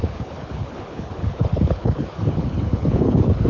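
Wind buffeting the microphone in uneven gusts, a low rumbling that swells about one and a half seconds in and again near the end.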